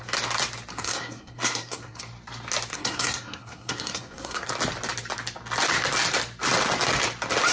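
Clear plastic packaging bag crinkling and rustling as it is opened by hand and the organizer pouch is slid out of it, with louder bursts of crinkling about five and a half seconds in and again near the end.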